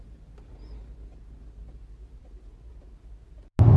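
A faint low hum, close to silence. Near the end it switches suddenly to the loud low rumble of road noise inside a moving car's cabin.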